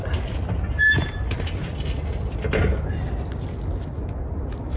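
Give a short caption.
Firewood being handled to build a campfire: a few separate knocks and clunks over faint rustling.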